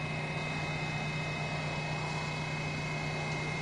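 Steady drone of a subway station as an R68 train approaches from far down the tunnel, with a constant low hum and a faint steady high whine.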